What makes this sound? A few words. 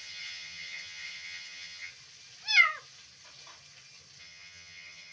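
cat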